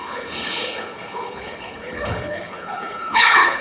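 Small children playing rough on a floor, with scattered faint sounds and then a loud, high-pitched child's shout near the end.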